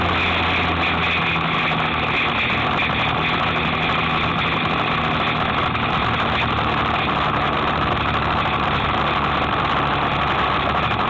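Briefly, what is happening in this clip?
Kymco Quannon 125 cc motorcycle engine running while under way, its note stepping up and down a few times with the throttle, under a steady rush of wind and road noise.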